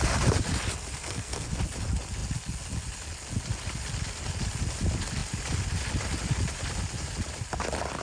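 Gravel bike rolling over a snow-covered track: a steady crunching rolling noise with low, irregular wind rumble on the microphone.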